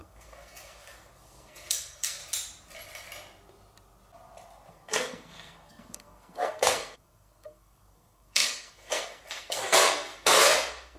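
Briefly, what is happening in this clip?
Plastic cat toys clattering and knocking as cats bat at and pull them.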